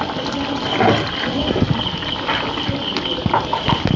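Thick beef curry simmering in a clay pot, giving faint, scattered pops and soft clicks, a few more of them near the end, as thick coconut milk is poured in.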